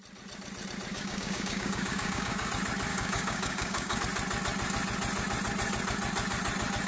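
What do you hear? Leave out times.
A small farm tractor's engine runs while driving and pulling a trailer.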